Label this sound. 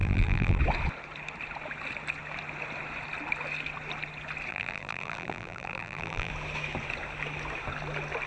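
water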